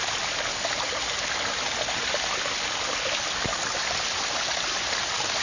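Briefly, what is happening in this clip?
Small waterfall spilling over a layered rock ledge into a shallow pool: a steady rush of falling water, mostly a high hiss with little low rumble.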